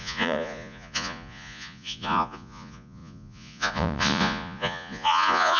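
A few short metal knocks and taps as a suspension rod end and shim are worked into a steel chassis bracket by hand, with a louder knock about three and a half seconds in. A person's voice comes in near the end.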